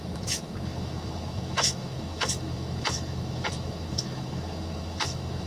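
Chef's knife slicing through a mushroom and striking a plastic cutting board: about seven sharp knocks at uneven intervals.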